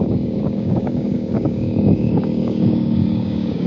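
Utility vehicle (side-by-side UTV) engine running steadily as it drives up, with a few light clicks over it.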